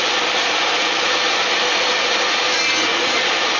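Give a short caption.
Table saw running steadily, its motor and blade spinning, with no change in level.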